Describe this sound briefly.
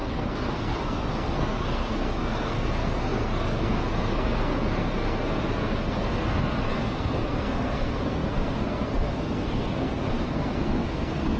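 Road traffic on a wet city street.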